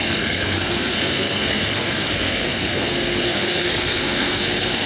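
Night insects chirring in a steady, even chorus, with a faint hiss underneath.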